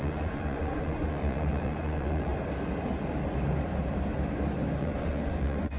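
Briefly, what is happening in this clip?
Dubai Metro train running along its elevated track, heard from inside the carriage as a steady low rumble with the hiss of motion over it.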